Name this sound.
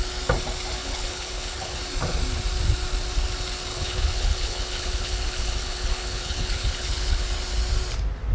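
machine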